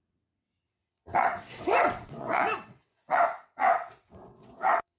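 Dog barking loudly, about six barks in quick succession starting about a second in, set off by a cat passing over the roof.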